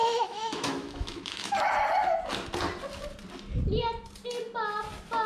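Young children's voices, untranscribed chatter and vocalising, with a few knocks and a low thud about three and a half seconds in.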